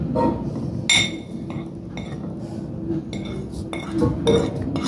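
A metal spoon clinking and scraping on a ceramic plate as turmeric and salt are scraped off into a bowl. There is one sharp ringing clink about a second in, then a run of lighter taps and scrapes near the end.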